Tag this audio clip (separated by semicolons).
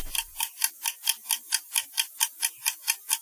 kitchen; OWI; timer